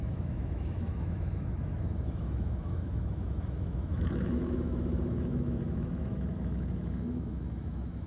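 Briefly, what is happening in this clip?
Classic cars and trucks driving slowly past one after another, their engines making a steady low rumble.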